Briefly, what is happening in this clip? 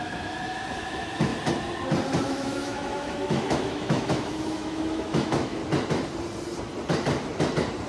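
JR East E233-3000 series electric train accelerating away from a station: its inverter-driven traction motors whine in tones that rise and step to new pitches. The wheels click over rail joints, the clicks coming faster as the train gathers speed.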